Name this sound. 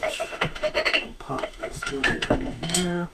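cordless drill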